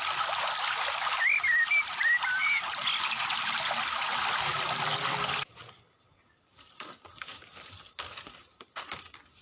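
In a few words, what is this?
water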